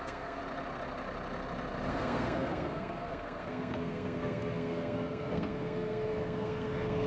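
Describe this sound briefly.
Heavy diesel machinery running steadily.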